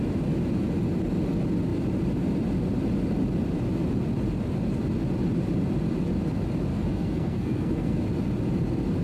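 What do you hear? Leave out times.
Steady low rumble of an Airbus A320neo's jet engines running, with a faint steady whine above it and no change in level.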